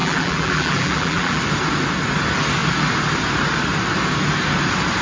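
Steady machinery noise of a tile factory's packing line: an even rushing din with a constant low hum underneath.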